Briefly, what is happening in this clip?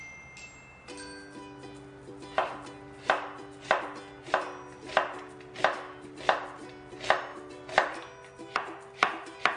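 A chef's knife slicing through onions onto a wooden cutting board, in a steady series of sharp chopping strokes.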